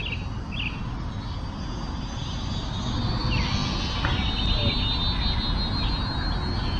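Thin high whine of a mini RC airplane's electric motor and propeller in flight, growing louder toward the middle and then fading, over wind rumble on the microphone with birds chirping.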